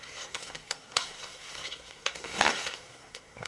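Glossy catalog pages rustling and crinkling as they are handled and turned, a run of small crackles and clicks with a longer rustle about two and a half seconds in.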